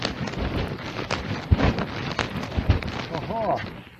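A recorded audio clip playing back: a rough, noisy background with irregular knocks and rustles, and a brief voice near the end.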